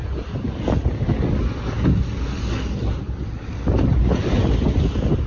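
Wind buffeting the microphone on a boat at sea, with waves washing against the hull; the noise swells in gusts and grows louder about two-thirds of the way in.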